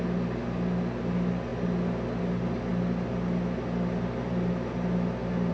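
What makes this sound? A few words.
machine hum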